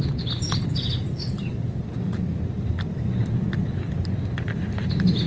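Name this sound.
bird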